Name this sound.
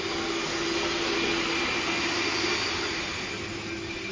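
engine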